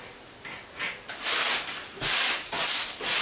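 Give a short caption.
A hand tool scraping repeatedly over porcelain floor tile and tile mortar.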